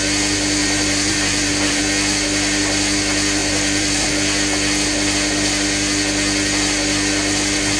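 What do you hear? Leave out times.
Bush WMDF612W washing machine's drum motor tumbling a wet wash load at steady wash speed.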